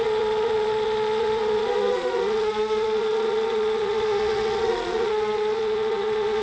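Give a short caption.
FPV drone's brushless electric motors and propellers whining steadily in flight, heard through the onboard camera. Several close tones sound together and dip briefly in pitch a few times as the throttle changes.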